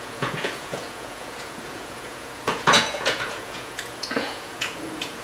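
Scattered light clicks and taps of small hard objects being handled, with a louder clatter about two and a half seconds in.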